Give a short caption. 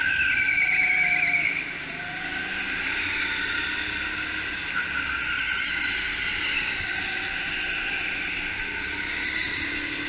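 Go-kart engine racing around a track, its pitch rising as it accelerates and falling back as it slows, over and over.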